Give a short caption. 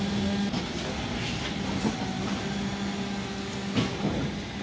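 Mercedes-Benz Econic bin lorry with a Geesink rear-loading body standing with its engine and hydraulics running in a steady hum, with scattered knocks and clatters from the rear bin lift as 1100-litre bins are handled.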